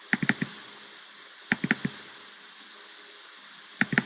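Computer mouse button double-clicking three times, each a quick cluster of sharp clicks, about half a second, two seconds and four seconds in, over a faint steady hiss.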